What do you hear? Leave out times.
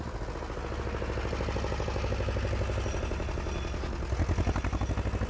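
Ursus C-330 tractor's two-cylinder diesel engine running steadily under load as it pulls a subsoiler through the field, with a low, pulsing note.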